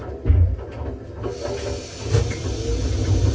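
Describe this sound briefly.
Siemens WG56 iQ700 washing machine drum starting to turn during its smartFinish steam phase, the motor running with clothes tumbling in a steady low rumble and light clicks.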